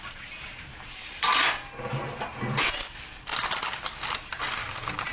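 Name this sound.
running water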